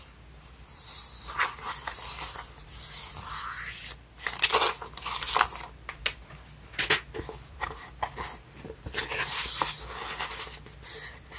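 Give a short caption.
Sheets of printed paper stickers being handled and shuffled.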